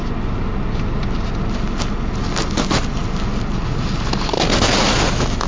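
Car cabin noise while driving: a steady low rumble of the tyres and engine. From about four and a half seconds in, crackling and rustling handling noise from the handheld camera rubbing near the microphone.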